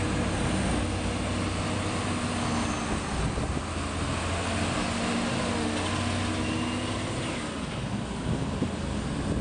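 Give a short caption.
Diesel engine of a Terberg terminal tractor running close by as it drives up a ship's loading ramp, a steady drone whose pitch drifts up and down a little.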